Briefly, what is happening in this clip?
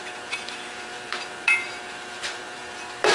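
A small-engine sump cover being lifted off and handled on a workbench.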